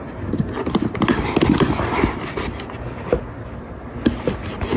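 Scattered light knocks and clicks from a Dyson Airwrap hair styler and its attachments being handled in their storage case. Several come close together a second or two in, then a few single ones.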